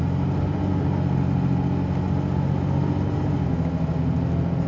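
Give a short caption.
Detroit Diesel Series 60 diesel engine of a 2002 MCI D4000 coach heard from the back seats, running steadily.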